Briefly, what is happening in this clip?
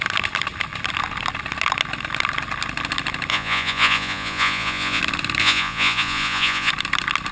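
Dirt bike engine running while riding a muddy trail, heard from a helmet-mounted camera, with a dense, irregular crackle over it.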